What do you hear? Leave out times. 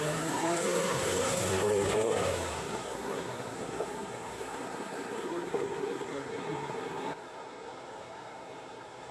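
A car engine running on a street, with voices talking over it.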